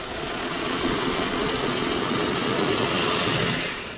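Water rushing from a garden tap through a pressure-test fitting and splashing into a plastic bucket, a steady hissing splash that grows a little louder over the first second as the tap is opened slowly. It stops suddenly at the end as the outlet valve is shut, so the gauge can read static pressure.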